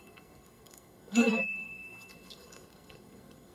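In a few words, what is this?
cutlery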